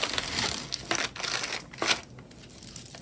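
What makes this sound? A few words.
plastic bag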